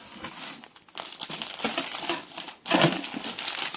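Clear plastic bag around a plush toy crinkling and rustling as it is handled and lifted out of a cardboard box. It is faint for the first second, then busy from about a second in.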